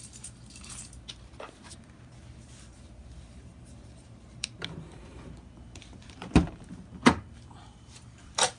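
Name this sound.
car hood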